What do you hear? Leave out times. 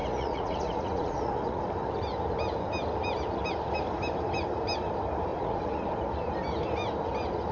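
Songbirds chirping and trilling, with a buzzy trill now and then, over a steady low rumble from a distant freight train rolling past.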